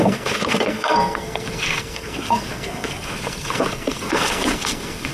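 A few light clicks and knocks of hand tools being handled as the engine's oil drain plug is turned out by hand, followed by faint scattered taps.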